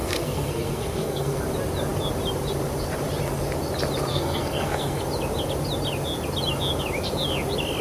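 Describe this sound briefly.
Small birds chirping over and over, high and quick, above a steady low hum from the slowly taxiing Boeing 787-8's jet engines.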